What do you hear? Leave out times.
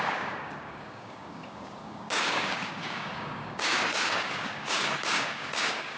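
Shotgun fire at passing doves.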